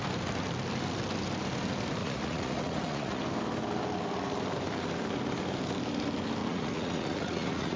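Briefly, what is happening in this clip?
A long column of motorcycles, largely Harley-Davidson V-twins, riding past at low speed. Their engines blend into a loud, steady, overlapping drone.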